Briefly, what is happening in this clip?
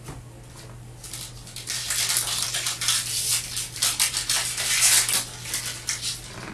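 A trading card pack's wrapper being torn open and crinkled by gloved hands. A few light rustles come first.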